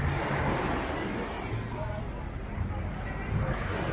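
Crowd chatter on a busy beach, under a rushing noise that comes in suddenly at the start and dies down near the end.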